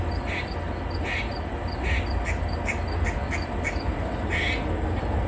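Grey squirrel barking: a string of short, sharp calls, roughly two a second and unevenly spaced. It is the squirrel's distress call, typically given when a predator is near.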